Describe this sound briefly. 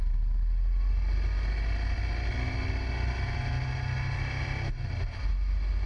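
Motorcycle engine heard from an onboard camera under a heavy low rumble, its pitch rising and falling as the rider accelerates and eases off through the bends.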